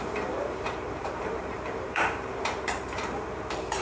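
Steel ladle knocking and scraping against a metal kadai while stirring sautéing moringa leaves: a few sharp clicks, the loudest about two seconds in, over a faint steady hum.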